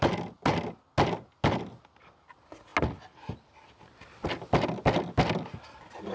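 Wooden hive-box boards knocking against each other and the table as the finger-jointed parts are handled and fitted. The sharp wooden thunks come about two a second at first, then two more, then a quick run of four.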